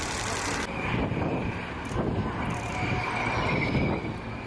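CM-32 Clouded Leopard eight-wheeled armoured vehicles driving, engines and tyres running. From about a second in there is a steady high whine, with a fainter whine slowly falling in pitch.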